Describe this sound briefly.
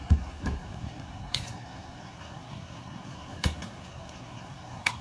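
Irregular clicks, taps and a few louder knocks of plastic and metal scrap parts being handled as plastic insulation is stripped off, over a steady low hum.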